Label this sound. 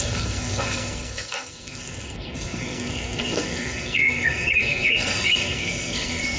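stirring pan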